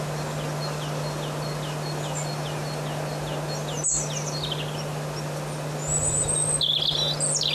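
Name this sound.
songbird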